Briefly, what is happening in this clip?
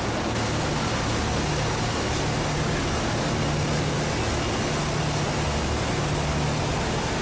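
Motorboat running at speed: a steady low engine drone that swells and dips slightly, over the continuous rush of water churning in the wake.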